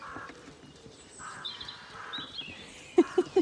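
Crows cawing four times with harsh calls, with a small bird's faint chirps in the middle. Near the end come three short, louder low sounds.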